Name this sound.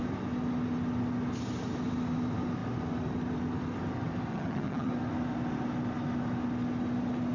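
diesel train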